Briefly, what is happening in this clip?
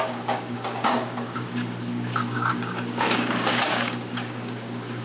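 Quarters jingling and sliding in a metal washer coin box as it is pulled out of a coin-operated washing machine.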